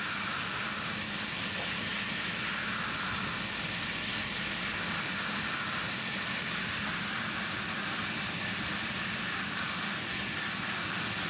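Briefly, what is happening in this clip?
Band sawmill cutting lengthwise through a log: a steady, high hiss from the blade in the wood, with the faint hum of the saw's electric motor underneath.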